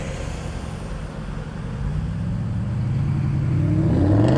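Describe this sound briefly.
Mercedes-Benz SLS AMG's 6.2-litre V8 idling with a steady low hum amid city traffic.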